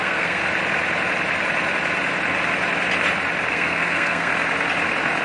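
Band sawmill running steadily with a constant machine drone, as a very large log is pushed through the blade on the carriage.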